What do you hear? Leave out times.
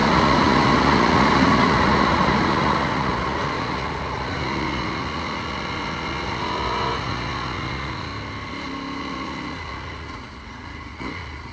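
Ducati 748's 90-degree V-twin engine under way, heard from on board: its pitch climbs several times as it accelerates through the gears and drops back off the throttle.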